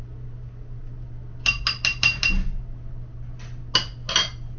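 Metal spoon clinking against a small bowl: a quick run of about five ringing taps a little under two seconds in, then two more about a second and a half later.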